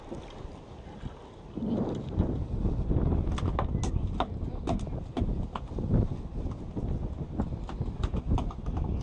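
A freshly landed ladyfish flopping on a wooden pier deck: a run of sharp, irregular knocks and slaps through the second half, over a low wind rumble on the microphone.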